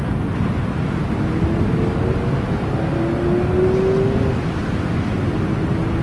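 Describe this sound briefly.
Steady outdoor background noise, mostly a low rumble.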